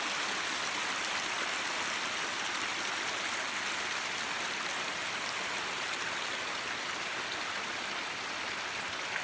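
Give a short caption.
Mountain stream rushing over rocks and small cascades: a steady, unbroken rush of water.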